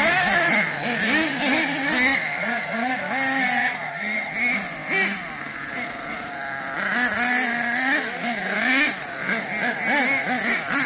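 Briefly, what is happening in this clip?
Small two-stroke nitro glow engine of a radio-controlled monster truck revving hard and easing off again and again, its high, buzzing pitch rising and falling with the throttle.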